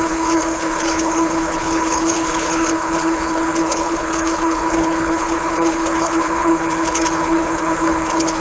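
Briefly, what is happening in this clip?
RadRover fat-tire e-bike cruising at steady speed on a paved trail: a constant droning whine from its rear hub motor and fat tyres rolling on the asphalt.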